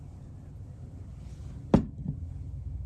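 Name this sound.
floppy drive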